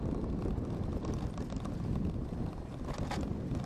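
Wind buffeting the microphone of a moving bike-mounted camera: a steady, loud low rumble, with a brief rattle about three seconds in.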